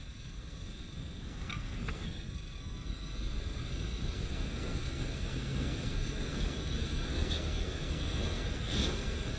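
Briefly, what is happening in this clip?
Wind rushing over the microphone of a camera on a moving motorcycle, with a low rumble from the bike and road underneath.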